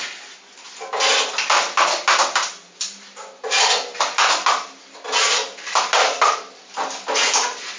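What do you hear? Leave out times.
A cordless drill driving screws through the gypsum ceiling board into the metal frame, in about fifteen short bursts of rattling clatter with brief pauses between.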